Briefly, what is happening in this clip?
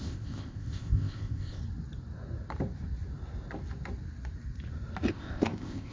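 Small sponge roller rolling boiled linseed oil over a painted wooden shield: repeated rubbing strokes.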